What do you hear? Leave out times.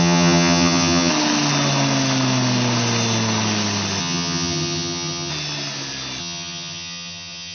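Washing machine motor spinning up under dimmer speed control.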